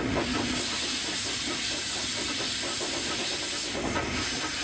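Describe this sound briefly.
Small industrial steam tank locomotive working along the line: a steady hiss of steam with a run of rhythmic exhaust beats and rail noise.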